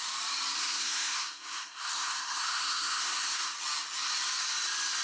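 WLtoys K969 mini RC drift car's little electric motor and gear train whining at speed as it drifts in circles on a tiled floor. The sound drops out briefly in two quick pairs, about one and a half and four seconds in, as the throttle is let off and picked up again.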